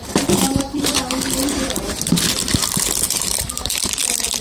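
Chocolate bar wrappers crinkling and rustling as a hand rummages through a plastic jar of candy bars and pulls one out, with a couple of light knocks along the way; the crinkling is densest in the second half.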